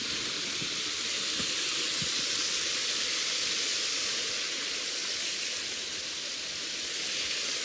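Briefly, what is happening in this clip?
Hörschbach waterfall pouring and splashing.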